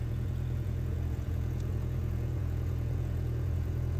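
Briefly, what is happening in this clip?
1995 Ferrari F355 GTS's 3.5-litre V8 idling steadily after a cold start.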